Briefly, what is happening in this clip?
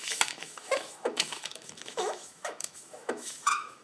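A sheet of origami paper being folded in half and creased by hand: irregular crinkles and rustles with a few sharp creasing swipes.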